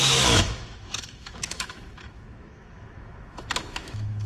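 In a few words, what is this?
electric ratchet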